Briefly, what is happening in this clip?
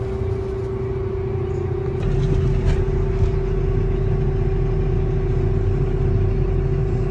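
Soybean combine harvester running steadily.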